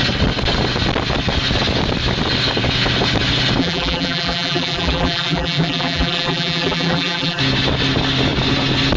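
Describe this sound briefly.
A 1963 Ford Thunderbird's V8 engine pulling the car around a race track, its note shifting a little with the throttle, under heavy wind and road noise in the open cockpit.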